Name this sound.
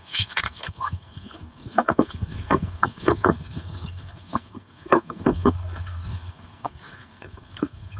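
knife sharpening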